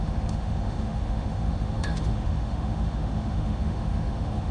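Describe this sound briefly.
Steady low background hum.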